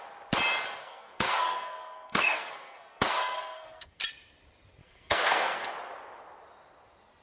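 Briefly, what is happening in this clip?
Chiappa 1911-22 .22 LR pistol being fired repeatedly.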